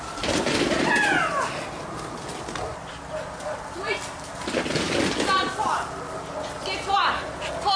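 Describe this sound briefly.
A person's voice in short, intermittent calls.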